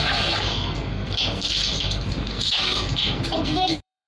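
Bath water splashing and being poured from a metal bucket over a toddler, in several bursts about a second apart, with a child's brief vocal sound near the end; the sound cuts off suddenly at the end.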